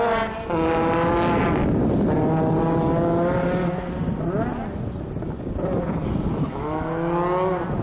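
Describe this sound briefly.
Audi Sport Quattro E2 rally car's turbocharged five-cylinder engine driven hard, its note climbing in pitch under acceleration and dropping sharply at each gear change, over and over.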